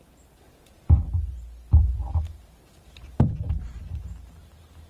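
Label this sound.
thump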